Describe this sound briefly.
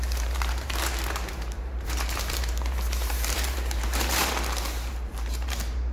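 A brown paper mailer envelope being handled and torn open along its tear strip.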